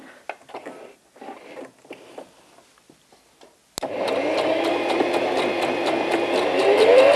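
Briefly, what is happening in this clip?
Bernette 05 Academy sewing machine stitching a wide zigzag.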